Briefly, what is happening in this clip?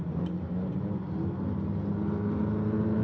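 Pre-war Mercedes-Benz Grand Prix car's engine running at a steady idle.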